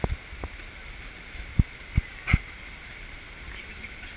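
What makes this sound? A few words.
footsteps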